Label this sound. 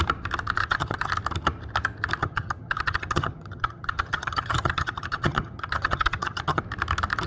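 mechanical keyboard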